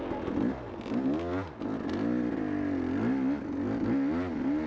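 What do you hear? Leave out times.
Dirt bike engine being ridden on a trail, revving up and down.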